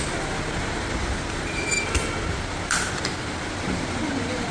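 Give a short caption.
Steady mechanical hum of room machinery, with a few sharp clicks scattered through it and two brief faint high tones.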